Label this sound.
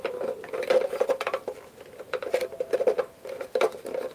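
plastic parts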